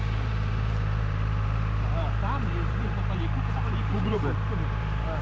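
A heavy machine's diesel engine idling with a steady low hum, with people talking over it.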